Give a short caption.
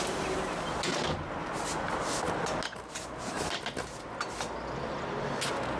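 Handling noise from a hand-held camera being moved: a scatter of sharp clicks and knocks over a steady outdoor hiss.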